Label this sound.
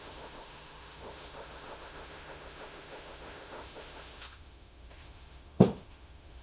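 click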